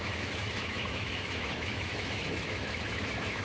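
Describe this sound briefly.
A freight train rolls slowly past behind a lash-up of Alco-design diesel locomotives, their engines giving a steady low drone. The cars' wheels click over the rail joints.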